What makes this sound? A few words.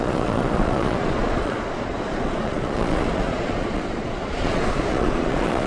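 ocean waves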